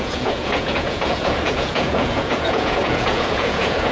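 Old-type passenger coach running on jointed track, heard from inside: a steady rumble with its wheels clicking over rail joints and rattling, about four clicks a second.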